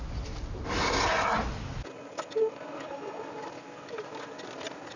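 A short rasping scrape about a second in, the baking tray sliding, then faint clicks and a soft whirr from an electric convection oven running.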